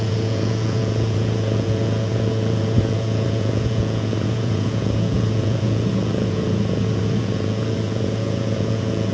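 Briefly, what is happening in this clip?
Ragdoll kitten purring close up as it is stroked: a steady low rumble that never stops.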